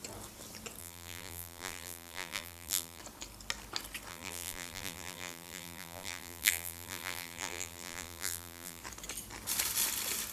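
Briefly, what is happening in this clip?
Close-miked chewing and crunching of a sushi roll coated in crispy flakes, with wet mouth clicks and small crackles throughout.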